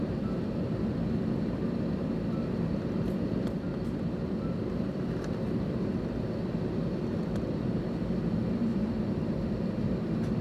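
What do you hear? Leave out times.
Steady cabin noise inside an Airbus A320neo taxiing slowly toward its stand.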